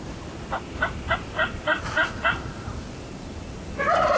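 A series of seven evenly spaced turkey yelps that mostly grow louder. About four seconds in, a Merriam's wild turkey gobbler gobbles loudly in answer.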